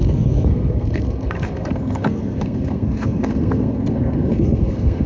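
Open-boat ambience: low wind rumble on the microphone with scattered light clicks and knocks, and a steady low hum that starts about two seconds in.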